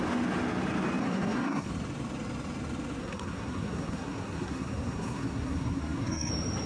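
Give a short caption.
Street traffic.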